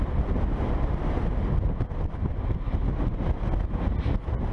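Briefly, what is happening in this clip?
A dump truck driving steadily at road speed, heard from a camera mounted above its cab: wind buffeting the microphone over the truck's engine and tyre noise.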